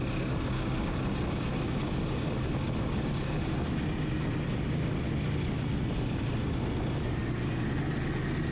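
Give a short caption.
Snowmobile engine running at a steady cruising speed while riding over snow, a constant drone with only small shifts in pitch.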